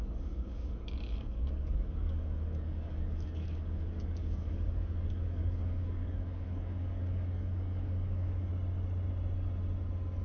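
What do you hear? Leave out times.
A steady low rumble.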